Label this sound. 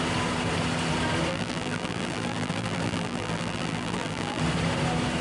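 hum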